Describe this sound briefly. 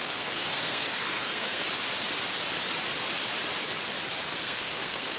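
75-tonne-thrust kerosene and liquid-oxygen rocket engine firing steadily on a test stand. It is heard as a loud, even, unbroken hiss, strongest in the high range, with little low rumble.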